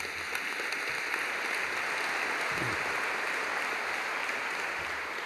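Audience applauding, building up quickly, holding steady, then dying away near the end.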